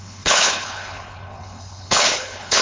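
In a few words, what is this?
pistol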